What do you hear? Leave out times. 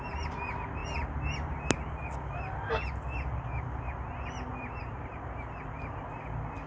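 Peachicks peeping over and over.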